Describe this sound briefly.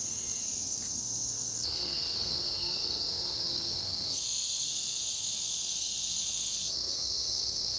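Insect chorus of chirring crickets.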